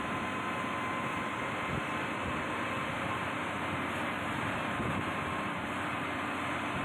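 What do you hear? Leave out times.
Heavy road-construction machinery running.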